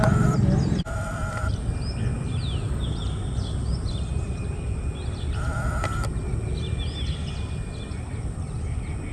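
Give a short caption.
Birds chirping and calling in the open, a scatter of short high notes throughout over a low background rumble.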